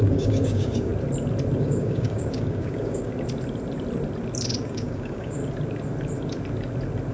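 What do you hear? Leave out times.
Spring water trickling over mossy stone steps, a faint steady gurgle.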